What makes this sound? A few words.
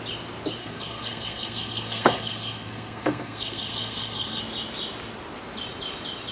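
wooden plank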